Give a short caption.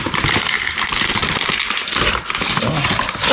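Plastic and paper packaging crinkling and rustling as it is handled.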